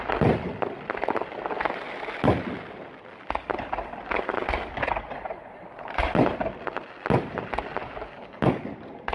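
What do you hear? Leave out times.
Aerial fireworks launching and bursting.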